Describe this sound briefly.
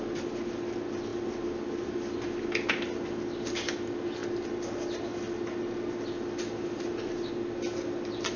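Rose stems and leaves rustling and clicking as they are handled and pushed into floral foam: scattered short, sharp clicks and rustles.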